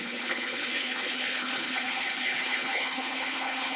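Electric mixer grinder running at a steady speed, its motor giving a constant whine over a dense rushing noise, as it grinds dried moringa leaves into powder.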